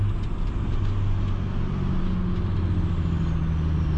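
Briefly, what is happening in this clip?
12-valve 5.9 Cummins turbo diesel pulling the truck along, its engine note stepping up and down in pitch.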